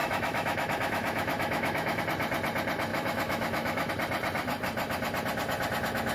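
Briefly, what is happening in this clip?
Excavator-mounted hydraulic rock hammer (breaker) pounding rock in a rapid, steady rhythm of blows, with the excavator's diesel engine running underneath.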